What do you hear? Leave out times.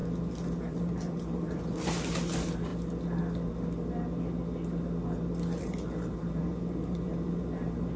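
Soft rubbing and handling noises as eyeshadow is swatched with the fingers.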